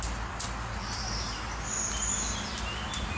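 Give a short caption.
Birds chirping in the background with short high calls and a brief trill.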